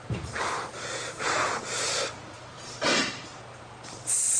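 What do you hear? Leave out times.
A man breathing hard through a set of barbell bench presses with 185 lb: a run of quick, forceful breaths in and out.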